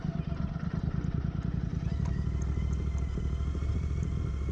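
Royal Enfield Interceptor 650's parallel-twin engine running steadily as the motorcycle is ridden.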